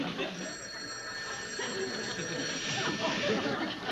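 Telephone bell ringing, a steady high ring that starts about half a second in.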